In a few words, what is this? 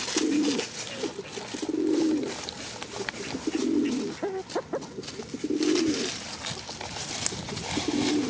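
pigeon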